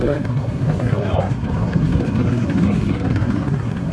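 Vespa scooter engines idling with a steady low rumble, with people talking over it.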